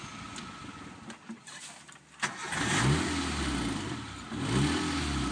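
An off-road 4x4's engine, heard from inside the cabin, runs steadily, then dies away almost to nothing about one and a half seconds in. About two and a half seconds in, a click and the engine catches again, then is revved up twice.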